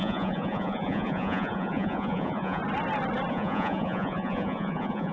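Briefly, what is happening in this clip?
Loud, steady crowd din echoing in a basketball hall during play, with many short, sharp clicks over it.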